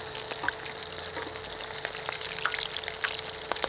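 Panko-breaded calamari rings deep-frying in hot oil in a steel pot: a steady bubbling sizzle with scattered pops and crackles, and a faint steady hum underneath.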